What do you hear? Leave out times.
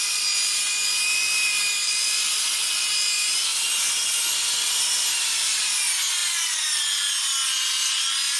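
Handheld electric polisher running at high speed with an abrasive pad on a ceramic tile, sanding out a scratch: a steady motor whine over the rubbing of the pad on the glazed surface.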